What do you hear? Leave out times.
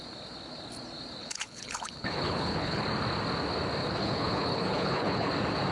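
Insects trilling steadily at a high pitch beside the water.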